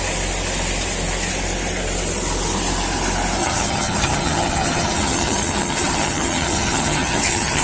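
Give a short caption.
Bansal multicrop thresher driven by a Mahindra Arjun 555 DI tractor's diesel engine, running steadily while dry crop plants are fed into it.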